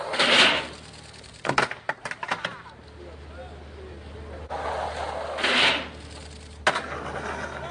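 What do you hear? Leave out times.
Skateboard wheels rolling on concrete, with sharp clacks from the boards popping and landing.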